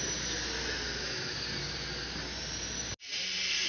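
Steady machinery noise with a faint high whine that drifts slightly in pitch. About two and a half seconds in it drops out abruptly for an instant, and a louder, hissier running noise follows.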